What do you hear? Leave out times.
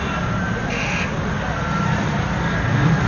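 Belarus 510 tractor's diesel engine idling with a steady low rumble.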